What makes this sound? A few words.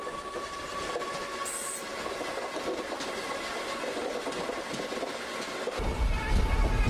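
train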